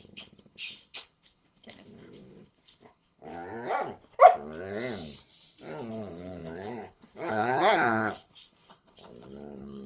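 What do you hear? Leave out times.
A talkative dog vocalising in bursts: growly, wavering 'talking' sounds that rise and fall in pitch.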